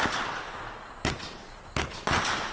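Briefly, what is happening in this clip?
A 500-gram, 126-shot Winda Patriotic Sky Buster firework cake firing in quick succession: rapid shots and small breaks one after another.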